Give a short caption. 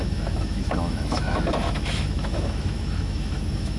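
Steady low rumble of a car engine idling, heard from inside the cabin while stopped at a traffic light.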